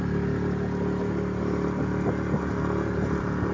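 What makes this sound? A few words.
boat engine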